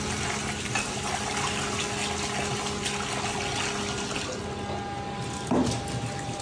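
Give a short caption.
Kitchen tap running into a stainless-steel sink as leafy greens are rinsed by hand in a metal pan, with small clinks of metal.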